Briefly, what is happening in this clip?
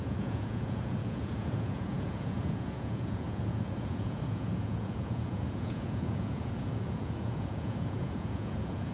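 Steady, deep road and engine rumble inside a vehicle travelling at motorway speed: tyre noise and the drivetrain heard through the cabin.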